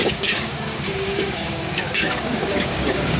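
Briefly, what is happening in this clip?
Food sizzling in a hot wok, stirred and scraped with a metal ladle and spatula: a steady sizzle with irregular metal clinks and scrapes against the pan.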